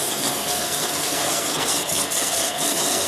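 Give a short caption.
Electric high-pressure washer (QPT Q5, 2500 W) spraying a hard jet of water onto a muddy car wheel arch and mudflap: a loud, steady hiss with a faint steady whine underneath.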